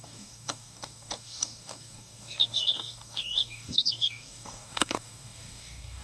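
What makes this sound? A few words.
ignition knob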